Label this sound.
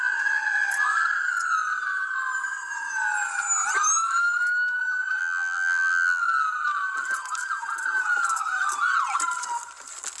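siren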